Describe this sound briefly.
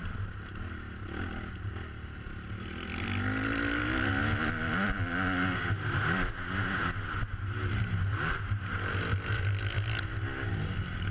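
Motocross bike engine heard from a camera on its front fender, revving up and dropping back again and again while being ridden round a dirt track.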